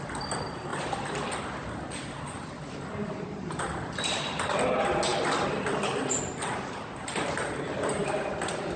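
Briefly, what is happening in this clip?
Table tennis ball struck by paddles and bouncing on a STIGA Expert table in quick clicking rallies, with pauses between points.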